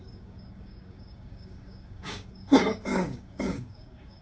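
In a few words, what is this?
cricket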